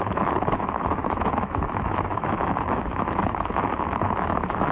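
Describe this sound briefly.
Heavy rain falling steadily in a downpour, a dense even noise dotted with fine drop clicks.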